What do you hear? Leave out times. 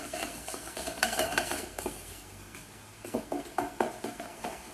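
Hand wire whisk scraping and clicking against a plastic mixing bowl in several bursts of quick strokes, working flour into a cake batter.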